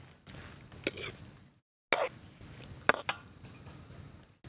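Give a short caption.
Metal spatula knocking and clacking against a wok as water lily stems are tossed, in separate sharp strokes.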